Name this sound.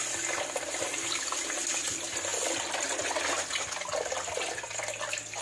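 tap water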